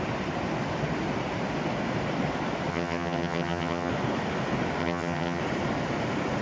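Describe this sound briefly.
Steady, even rushing noise with no separate events, like outdoor water or wind noise.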